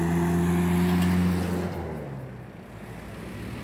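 A pickup truck driving past: its engine and tyre noise swell to a peak about a second in, then fade away over the next couple of seconds.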